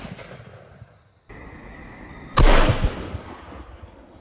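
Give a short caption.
Four shotgun shots.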